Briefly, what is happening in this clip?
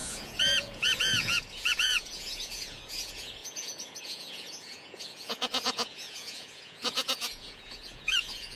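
Bird calls: three runs of about four short, arched chirping notes, with a few single notes between them, and a few short sharp sounds.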